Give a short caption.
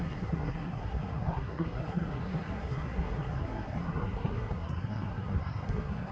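Dense city road traffic.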